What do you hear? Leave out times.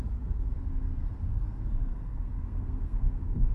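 A car driving on city streets, heard from inside: a steady low road and engine rumble.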